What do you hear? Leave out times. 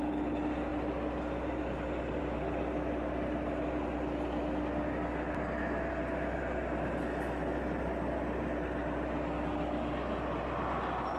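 Large horizontal-spindle milling machine running, its dovetail cutter milling cast iron.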